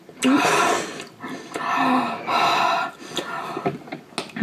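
A child's breathy gasps and forced exhales, a few in a row with a trace of voice, a reaction to the burn of cayenne pepper in the mouth and throat. A few sharp clicks follow near the end.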